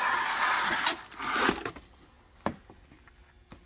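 Cardboard box being slid and opened: cardboard scraping and rubbing against cardboard for about two seconds, then a few light knocks and taps as the flaps and packaging are handled.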